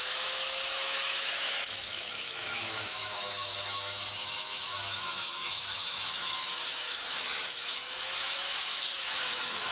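Angle grinder starting up and then grinding down welds on a wrought iron gate: a steady high whine over a harsh grinding hiss, the whine wavering slightly in pitch as the disc works the metal.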